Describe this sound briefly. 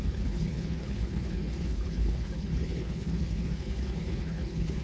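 Cabin noise of a Boeing 737-800 taxiing after landing, heard from a window seat over the wing: a steady low rumble with a steady hum from its CFM56-7B engines at idle.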